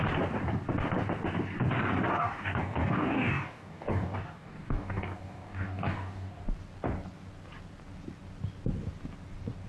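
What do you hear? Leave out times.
A scuffle between two men.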